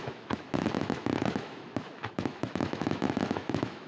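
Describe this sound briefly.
Aerial fireworks display: a few separate shell bursts with gaps between them.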